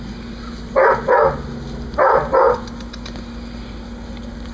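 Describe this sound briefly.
Four short, loud animal calls in two quick pairs.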